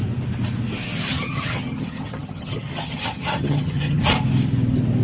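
A knife slicing through a cardboard box: a rasping cut about a second in, then several short, sharp rips between about three and four and a half seconds in. A steady low hum runs underneath.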